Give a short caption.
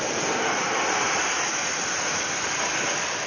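Dry ice blasting gun firing a continuous jet of compressed air and dry ice at an alloy wheel, a loud steady hiss.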